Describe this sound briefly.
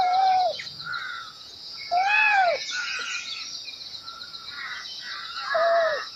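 Kittens meowing.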